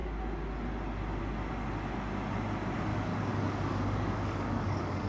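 InterCity 125 high-speed diesel train (Class 43 power car and coaches) passing through a station at speed without stopping: a steady rushing rumble of wheels and engine, growing a little louder about halfway through as the power car goes by close.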